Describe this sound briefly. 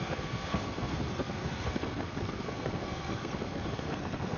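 Ski boat's engine running steadily at towing speed, with a steady whine over the rush of wind and churning wake water.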